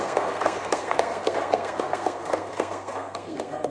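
Congregation applauding, with many distinct individual hand claps in an irregular patter.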